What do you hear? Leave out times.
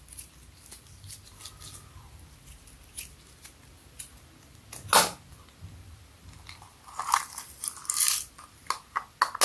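Pink slime and soft foam clay being handled in a glass bowl: scattered short crackles and clicks, irregular, with quiet gaps between.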